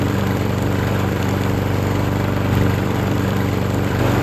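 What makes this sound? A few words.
lawn mower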